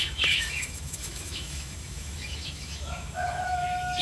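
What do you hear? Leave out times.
Birds calling in short high chirps.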